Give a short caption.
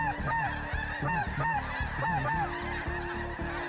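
A huge flock of snow geese calling overhead: a dense, constant chorus of overlapping honks.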